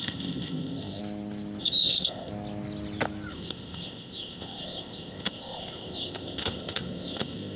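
Canary giving one short, very fast high trill about two seconds in, over a steady low hum, with a few sharp clicks and faint chirps scattered through the rest.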